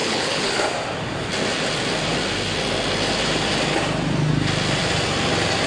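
Folding steel shop shutter being pushed along its track, its metal panels rattling and rolling in a steady rumble that swells about three and a half seconds in.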